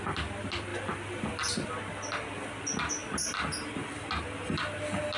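Silicone pop-it fidget toys being pressed by two children's fingers, the bubbles popping in short, soft clicks at an uneven pace of roughly two a second.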